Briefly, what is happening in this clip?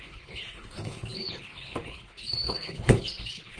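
Handling noise from a homemade sandwich-panel bird cage: scattered clicks, rattles and knocks as its removable partition and wire mesh are moved.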